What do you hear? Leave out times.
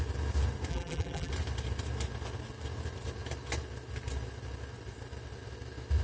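Steady low hum of a digger's engine working nearby, with scattered small clicks and taps of screws and parts being handled in an opened laptop's drive bay.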